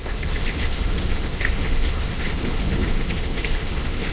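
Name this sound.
water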